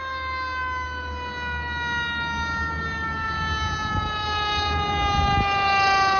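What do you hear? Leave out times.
Fire truck siren sounding in one long, slowly falling tone.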